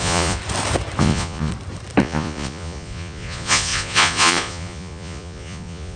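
Irregular rustling and crinkling close to the microphone, with a few sharp crackles, the loudest about three and a half seconds in, over a steady low hum.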